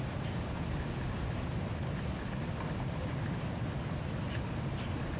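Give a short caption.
Heavy rain falling steadily: a constant even hiss with a few sharper drop taps.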